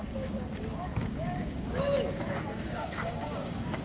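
Indistinct chatter and calls from spectators and players, with one louder drawn-out shout about two seconds in, over a steady background rumble.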